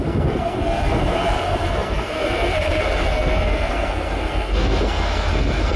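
Diesel locomotive running along the far line through the station, a steady low engine drone.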